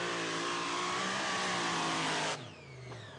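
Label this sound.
tractor engine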